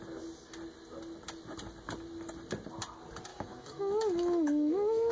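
A plastic spoon stirring slime in a stainless steel bowl, with irregular clicks and taps against the metal. Near the end a girl hums a short wavering tune over it, louder than the stirring.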